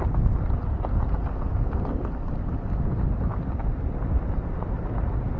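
Low rumbling road noise from a car driving on a rough road, with scattered small ticks and knocks.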